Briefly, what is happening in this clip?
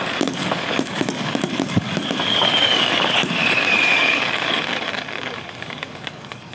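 Starmine fireworks display.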